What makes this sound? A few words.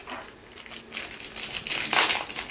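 wrapper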